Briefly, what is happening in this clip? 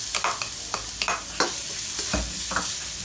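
Chopped ginger and garlic sizzling in a nonstick wok, with a spatula stirring and scraping and knocking sharply against the pan several times.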